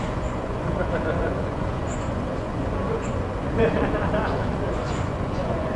Berlin: Vermessungspunkt Friedelstraße / Maybachufer - Klangvermessung Kreuzkölln ::: 29.05.2011 ::: 00:03
29 May 2011, ~00:00